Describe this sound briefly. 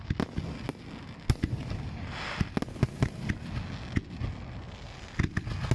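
Fireworks display: aerial shells bursting.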